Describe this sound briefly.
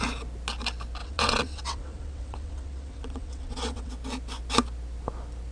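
A small plywood box is handled while glue is squeezed from a plastic bottle along its seams: light scratching, rubbing and small taps.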